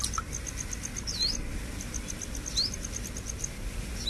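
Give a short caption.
Lakeside ambience.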